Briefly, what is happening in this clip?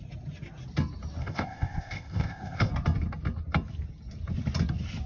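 A hand screwdriver turns screws into the sheet-steel chassis of a stereo CD/cassette player, with scraping and many small clicks and knocks as metal parts are handled.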